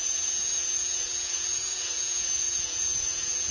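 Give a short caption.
Cordless drill with a wire-wheel brush running against rusty underbody steel, a steady high whine.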